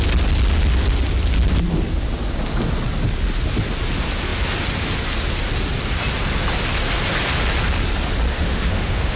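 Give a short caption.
Loud, steady rumbling roar of an oil well blowing out, crude oil and mud gushing up through a wooden drilling derrick.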